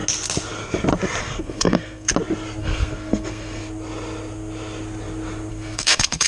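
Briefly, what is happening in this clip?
Airsoft guns firing in short rapid bursts of sharp snapping shots, about five bursts.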